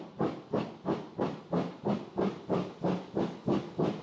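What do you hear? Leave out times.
Steam locomotive working under steam.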